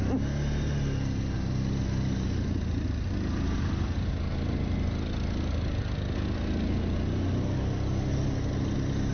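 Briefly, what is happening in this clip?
Kawasaki Brute Force 750 ATV's V-twin engine running under way, its pitch rising and falling again and again as the throttle opens and closes.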